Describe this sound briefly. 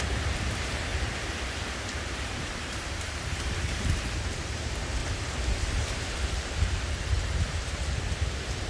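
Heavy rain pouring steadily.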